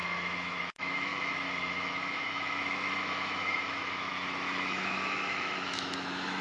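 Diesel engine of a loaded logging truck running steadily as the truck crawls along a gravel road. The sound drops out for an instant about half a second in.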